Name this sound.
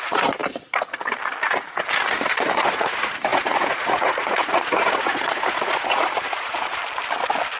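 bicycle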